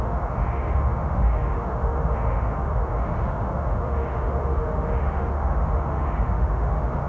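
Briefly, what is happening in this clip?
Crows cawing, short calls repeated in runs of several at a time, over a steady low rumble.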